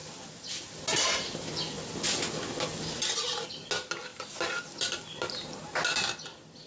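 A utensil stirring teriyaki sauce in a pan, clinking against the pan several times over a faint sizzle.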